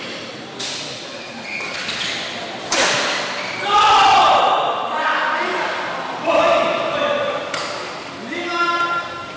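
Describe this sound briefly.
Badminton doubles rally in an echoing sports hall: irregular sharp racket strikes on the shuttlecock and thuds of shoes on the court, mixed with players' shouts and voices.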